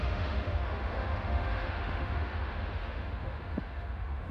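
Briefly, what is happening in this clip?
Jet2 Boeing 737's twin CFM56 turbofan engines at full takeoff thrust as the airliner rolls down the runway.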